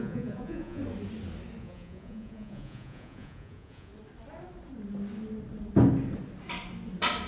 Friedrich-Krause-Ufer, Berlin, Germany - Waiting – Ausländerbehörde (aliens registration office)
Waiting to be registered as an alien. Unlike other recent bureaucratic waits in Berlin this takes place in newer building – still huge – with smaller waiting spaces but which are absolutely packed with people, families, children, young babies - many are Turkish but there are others from the world over – and not nearly enough chairs. A queue winds out of the door. The sound is the constant murmuring of subdued conversation, people changing places, shifting positions, greeting familiar faces. Your interview number is displayed only visually (no sound alerts) on a pearly white screen. It is the room's focus. There's nothing to do except wait, play with your phone and keep an eye on the slowly changing black and red numbers. Many are there all day. Some start at 4am. But I'm lucky and a privileged European; my number appears after only 25min.